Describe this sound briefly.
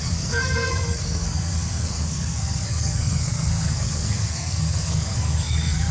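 Outdoor ambience: a steady low rumble and a steady high hiss.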